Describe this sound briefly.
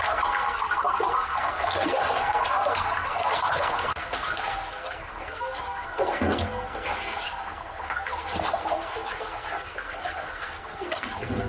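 Water splashing and sloshing as it is poured over mashed sprouted wheat in a cloth-lined basin and stirred by hand.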